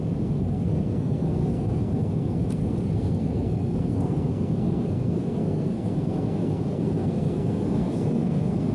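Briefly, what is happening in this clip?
Steady low rumble inside the cabin of an Airbus A320 descending on approach for landing: engine and airflow noise, level and unchanging.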